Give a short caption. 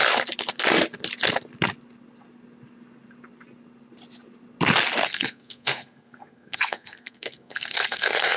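Trading card packaging being torn open and crinkled by hand, in three spells of tearing and rustling.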